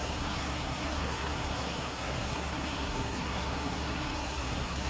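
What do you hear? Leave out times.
Utility bucket truck's engine running steadily while the boom is in use.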